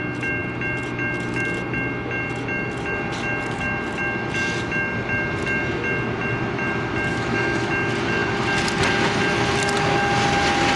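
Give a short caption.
Four diesel locomotives running light approach and pass close by.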